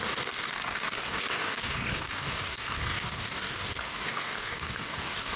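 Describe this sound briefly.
Pot of beans sizzling on campfire embers: a steady hiss with frequent small crackles.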